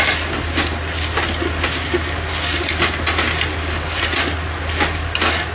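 Hands tossing salted cut brinjal pieces on a plate: soft, irregular clicks and rustles of the pieces knocking against each other and the plate, over a steady low hum.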